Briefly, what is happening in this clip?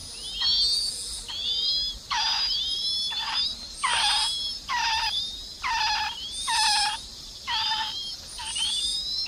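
Chinese hwamei nestlings begging while being fed.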